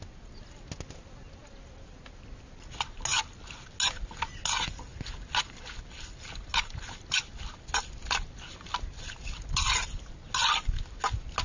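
Metal spoon stirring sliced onions in a metal bowl. It makes an irregular run of sharp clinks and short scrapes against the bowl, starting about two and a half seconds in and stopping near the end.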